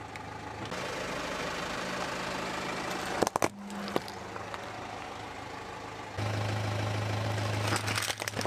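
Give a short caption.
Car engine idling while its tyre rolls over plastic toys, with about four bursts of sharp cracking and crunching plastic. The engine hum changes abruptly several times between short cut-together clips.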